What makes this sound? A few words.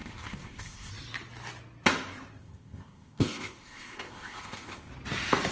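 plastic bag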